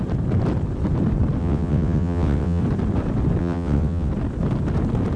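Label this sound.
wind noise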